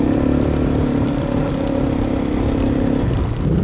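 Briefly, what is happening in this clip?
Small single-cylinder engines of a mini jeep and an ATV running along a dirt trail, the pitch shifting up and down with the throttle.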